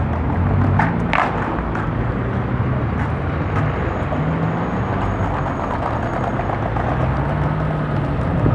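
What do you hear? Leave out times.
Skateboard wheels rolling over paving stones against a steady rumble of street noise.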